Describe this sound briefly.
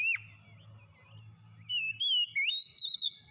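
Oriental magpie-robin (kacer) singing.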